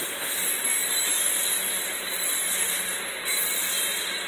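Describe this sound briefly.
Coal cars of a Union Pacific freight train rolling past close by: a steady, even noise of steel wheels on rail.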